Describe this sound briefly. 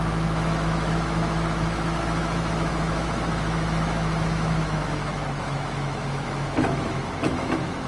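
1989 John Deere 310C backhoe loader's four-cylinder diesel engine running.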